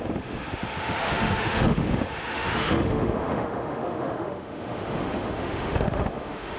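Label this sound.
wind noise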